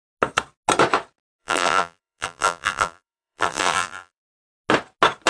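A dozen or so short, irregular clicks and rustles of wire leads being pushed through the opening of a sheet-metal capacitor box, the metal box shifting and knocking lightly under the hands.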